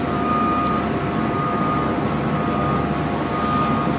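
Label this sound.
beeping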